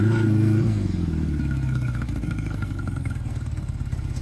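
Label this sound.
vehicle engine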